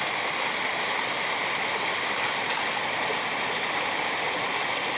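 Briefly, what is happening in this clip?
Small upland stream running over rocks and a little cascade: a steady, even rush of water.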